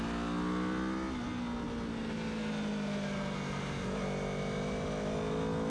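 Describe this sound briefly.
Track motorcycle engine under hard acceleration.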